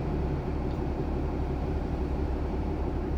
Soundscapes > Urban
Airport Shuttle Bus 900, Idle, Driving on Highway - Toronto, ON
announcement, toronto, bus, night, engine, airport, idle, driving, ambience, city, shuttle, highway, ontario